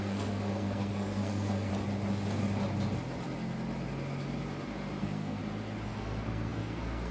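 Candy Superautomatic 98 vintage washing machine's drum motor switching on with a steady hum about half a second in, then the drum tumbling wet towels in soapy water as the wash phase starts; the hum shifts in pitch about three and a half seconds in.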